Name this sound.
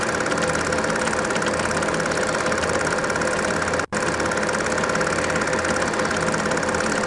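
film projector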